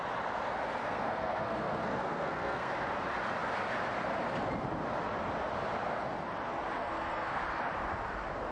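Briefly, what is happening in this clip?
Motorway traffic passing: a continuous wash of tyre noise and lorry and car engines, swelling and easing as individual heavy trucks go by.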